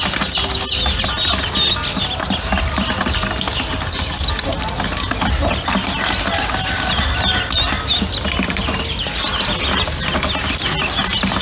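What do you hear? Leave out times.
A group of Pekin ducklings peeping continuously, many quick high-pitched calls overlapping, while they peck at grain.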